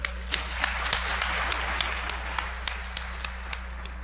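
Audience applauding. One person's claps stand out sharply at about three a second over the general clapping, and the applause dies away near the end.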